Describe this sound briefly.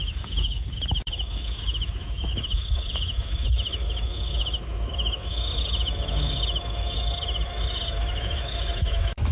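Insects chirping.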